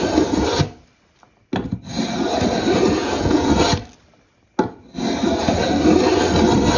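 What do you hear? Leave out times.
Hand plane shaving the faceted outside of a hollow staved wooden mast, rounding it.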